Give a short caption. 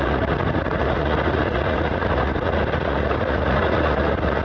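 Motorcycle engine running at a steady cruise, mixed with a constant rush of wind and road noise.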